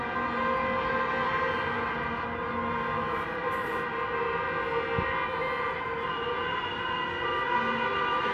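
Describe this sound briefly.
A din of many car horns honking together without pause, overlapping steady tones at different pitches: a celebratory car parade (Autokorso) of football fans.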